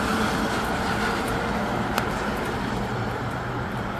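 Steady rain and breezy wind with a low rumble underneath, broken by two sharp ticks, about halfway through and near the end.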